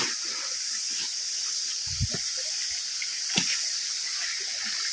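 Steady high hiss of outdoor ambience in thick undergrowth, with a few faint rustles and knocks from movement through the plants: one near the start, one about two seconds in and one about three and a half seconds in.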